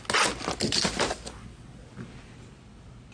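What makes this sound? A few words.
packaging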